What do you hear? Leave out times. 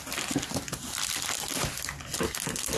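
Plastic poly mailer bag crinkling and rustling as it is handled and pulled open, a run of irregular quick crackles.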